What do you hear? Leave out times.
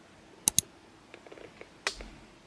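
Scattered light clicks, knocks and rustles of handling in a small room.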